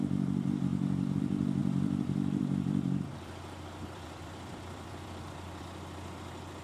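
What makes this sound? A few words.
motorcycle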